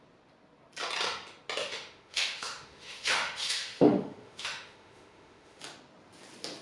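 Silver duct tape being pulled off the roll in short rasping rips, about one a second, as small pieces are torn off to stick down, with a dull knock about three and a half seconds in. A few fainter rips near the end.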